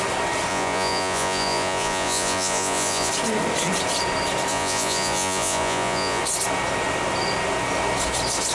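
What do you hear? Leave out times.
Small paintbrush scrubbed across book-page paper, brushing on purple paint in scratchy strokes. The strokes come in scattered bursts.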